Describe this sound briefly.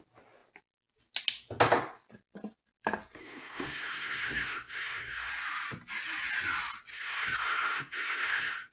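Hands working shrink-wrapped cardboard hobby boxes, making a run of dry scraping, rustling strokes.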